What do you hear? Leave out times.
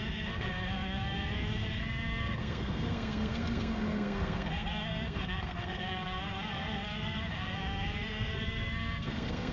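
A ROK Shifter kart's two-stroke engine racing, heard from on board.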